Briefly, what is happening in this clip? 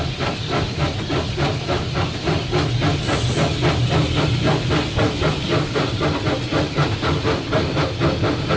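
Steam locomotive, a 4-4-0 American type, heard from inside its cab while running: exhaust chuffing in a steady, even rhythm, with steam hissing.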